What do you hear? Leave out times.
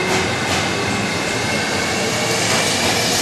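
A JR East E653 series electric train accelerating away from the platform. Its traction motors whine.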